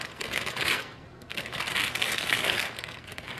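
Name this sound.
plastic bag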